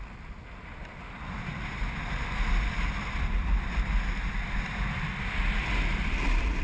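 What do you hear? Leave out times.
Snowboard sliding and carving down packed snow, the board's edges scraping the surface.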